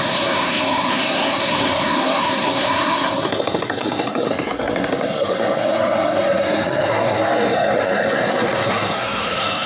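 Model gas-turbine engines running with a steady multi-tone whine. About three seconds in this gives way to a small turbine starting up: rapid clicking for a couple of seconds, then a whine that climbs steadily in pitch as the turbine spools up.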